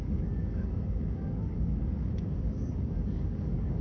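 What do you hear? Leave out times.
Steady roar of airflow and engines inside the cabin of an Airbus A320 on approach with its flaps extended.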